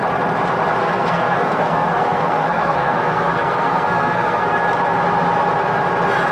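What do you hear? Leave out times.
Model passenger train running on a layout: a steady mechanical rumble with a constant, even hum that does not change.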